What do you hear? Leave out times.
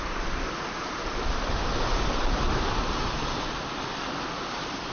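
Sea surf breaking and washing up on a sandy beach, rising and falling in swells, with gusts of wind buffeting the microphone.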